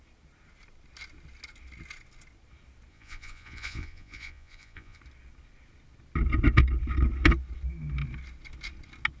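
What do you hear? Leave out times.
Irregular clicks, rattles and knocks as the dirt bike is handled and wire and dry grass are pulled from around its rear wheel and chain.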